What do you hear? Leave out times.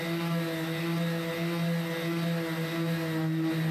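Corded electric palm sander running steadily against a truck's body panel.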